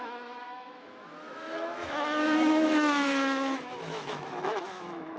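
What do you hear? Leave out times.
Hillclimb sports-prototype race cars driven flat out up a mountain course, one after another. Their high-revving engines climb and drop in pitch again and again through upshifts and downshifts.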